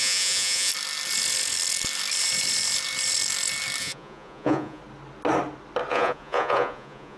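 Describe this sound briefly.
Twist drill bit boring into a steel plate clamped in a vise: a steady grinding whine with high squealing tones.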